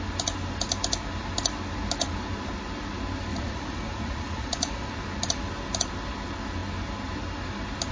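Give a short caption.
Computer mouse clicking to turn e-book pages: short sharp clicks at irregular spacing, often in quick pairs or runs.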